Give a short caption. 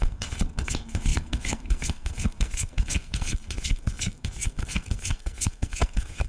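A deck of tarot cards being shuffled by hand.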